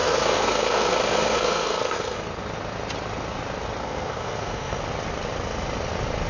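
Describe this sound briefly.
A motor running steadily, with a couple of steady tones over a mechanical drone.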